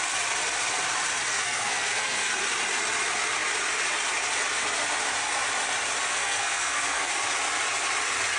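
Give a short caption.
Lionel No. 51 Navy Yard switcher running along three-rail toy train track with its motor and gears making a loud, steady noise, a sign the locomotive badly needs lubrication.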